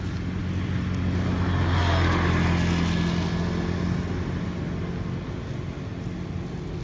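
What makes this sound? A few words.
vehicle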